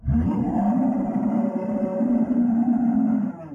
A sound of a monster or demon roaring at the top of its lungs.